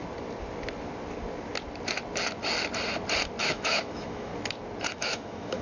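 A hand or power tool working on a plywood bending jig in about eight short, sharp bursts over three and a half seconds, with a brief pause in the middle.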